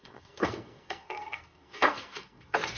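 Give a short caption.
Plastic drawers and shelves inside a new fridge-freezer being handled: a quiet start.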